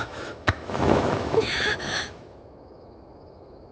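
Breathy gasps and sharp intakes of breath with a click among them, lasting about two seconds. After that only a faint, steady high trill remains.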